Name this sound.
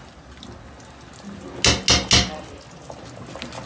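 cooking pot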